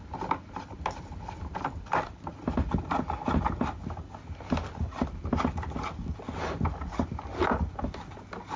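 Hand screwdriver turning a large screw into the plastic housing of an Electrolux 502 upright vacuum, with irregular small clicks, scrapes and knocks of plastic parts being handled; one sharp knock about two seconds in.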